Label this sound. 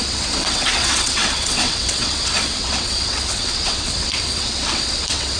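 cat grooming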